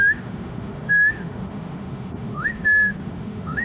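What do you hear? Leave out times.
A man whistling by mouth in imitation of northern bobwhite quail calls, to gather a scattered covey.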